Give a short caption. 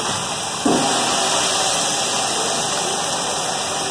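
Chicken pieces frying in hot oil in a stainless-steel tub fryer: a steady sizzle with scattered small clicks and pops.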